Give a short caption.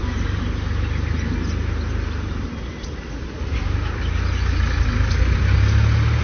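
Mahindra Arjun 555 DI tractor's four-cylinder diesel engine running under load.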